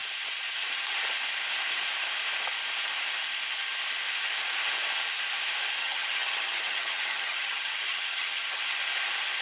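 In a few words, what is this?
hiss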